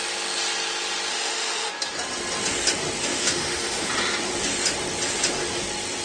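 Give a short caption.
Duplo print-finishing system running: a steady machine hum.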